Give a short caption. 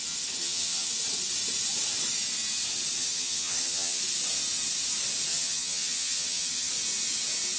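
Electric tattoo machine running steadily as it works on skin, a high hissing buzz.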